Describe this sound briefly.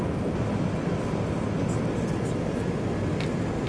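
Steady engine and airflow noise inside the cabin of an Airbus airliner climbing out after takeoff, with a few faint light clicks.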